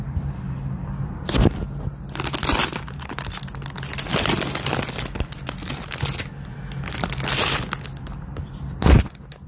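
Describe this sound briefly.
Clear plastic bags of Lego pieces crinkling and rustling as they are handled, in several bursts.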